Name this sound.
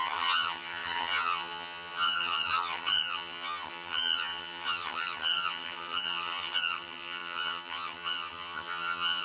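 gull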